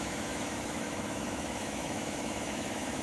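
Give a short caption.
Horizontal wood band saw running steadily with its conveyor feed, a continuous machine noise that holds at one level, as a board is carried under the pressure rollers toward the blade.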